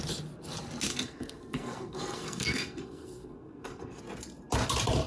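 Die-cast toy cars clicking and clinking as they are handled and set down on a table, with a louder clatter of metal toys near the end.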